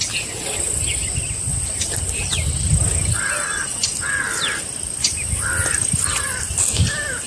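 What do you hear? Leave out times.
Crows cawing faintly.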